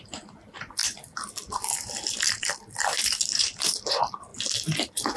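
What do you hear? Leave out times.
Close-miked biting and chewing of crispy fried chicken: a dense, irregular run of crunches and crackles.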